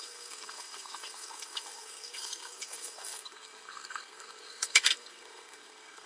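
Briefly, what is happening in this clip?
A metal spoon clinking and scraping against an aluminium pan of stew as it is stirred.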